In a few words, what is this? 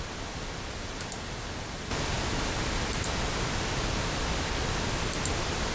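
computer mouse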